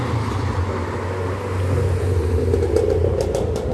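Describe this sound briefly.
Street traffic.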